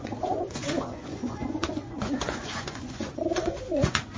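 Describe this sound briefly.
Domestic pigeons fighting: repeated cooing.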